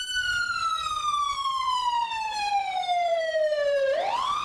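A wailing siren whose pitch falls slowly for about four seconds, then sweeps quickly back up and holds near the end.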